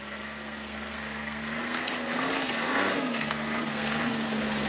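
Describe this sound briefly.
Ski-Doo Expedition 900 SE snowmobile's four-stroke three-cylinder engine approaching at low, feathered throttle, growing steadily louder.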